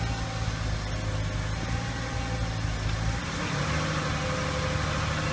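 Ford Territory engine idling steadily just after a cold start in cold weather, heard from inside the cabin.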